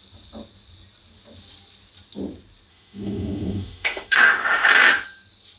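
Fresh coriander leaves being stirred with a silicone spatula in a dry, hot nonstick kadai, being dry-roasted so that their moisture cooks off. The rustling and scraping comes in a few bursts, the loudest about four to five seconds in.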